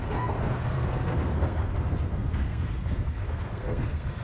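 Big Thunder Mountain Railroad mine-train roller coaster running along its track, heard from a seat on board: a steady low rumble of the cars on the rails.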